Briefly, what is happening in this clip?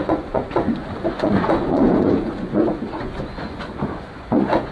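Sponge wet with methylated spirits dabbed repeatedly against a glazed painted board.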